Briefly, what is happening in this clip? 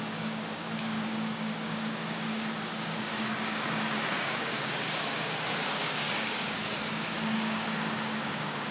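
Steady heavy rain falling on a street, with a low engine hum in the first part.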